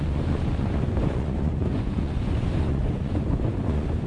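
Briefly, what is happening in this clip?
Steady wind rumble buffeting the microphone of a camera on a moving vehicle.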